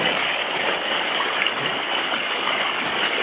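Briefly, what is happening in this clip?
Sea water splashing and washing around a sea kayak as it is rolled over and back upright.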